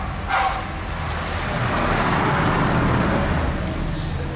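Noise of a passing road vehicle that swells to a peak about halfway through and fades again, over a steady low hum.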